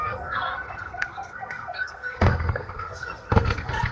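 Fireworks display: a run of short high whistles, each gliding down in pitch, then deep booms of shells bursting, one about two and a half seconds in and several more near the end.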